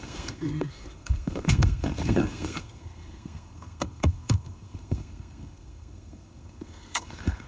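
Handling noises in a car's back seat: rustling and a few knocks as a person shifts across the seat. Then a few clicks from the metal ashtray lid in the rear armrest as it is pressed and opened.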